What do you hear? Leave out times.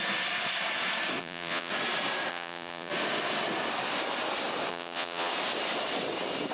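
Airbus A319 airliner on final approach passing close by.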